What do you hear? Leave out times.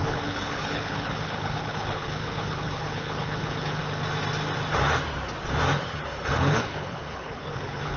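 A pitched chime beeps.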